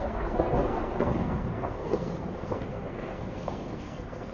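4x4 towing a caravan, driving slowly on a loose gravel track: steady rumble and crunch of tyres on stones with the engine running, and wind buffeting the microphone at the open side window.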